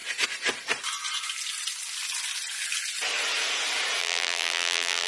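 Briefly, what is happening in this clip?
Close-up scrubbing and wiping sounds of car detailing: hands and brushes working soap foam over a wheel and tyre, and a microfiber towel rubbing a leather seat.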